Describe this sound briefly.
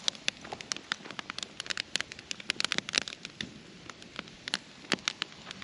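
Campfire crackling and popping in quick, irregular clicks, with a steak frying in a pan set on its coals.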